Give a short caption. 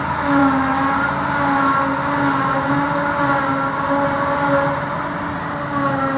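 Claas Jaguar 890 self-propelled forage harvester chopping grass, with a John Deere tractor running alongside. The engines and chopper make a steady hum whose pitch wavers slightly.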